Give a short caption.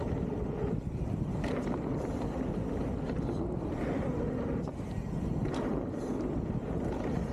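Santa Cruz Megatower full-suspension mountain bike descending a gravel trail at speed: a steady rush of tyre noise and wind on the microphone, broken by short knocks and clatters as the bike hits bumps.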